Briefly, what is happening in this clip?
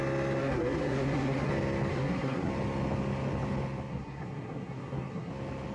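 Mercury 110 9.8 hp two-stroke outboard running and pushing a small aluminium boat, with some wind on the microphone.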